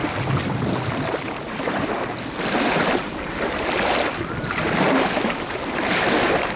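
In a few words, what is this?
lake waves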